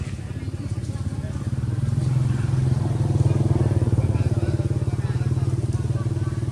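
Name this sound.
engine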